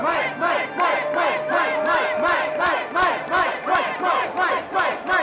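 Concert audience shouting and cheering in a quick, regular rhythm, with sharp claps on the beat.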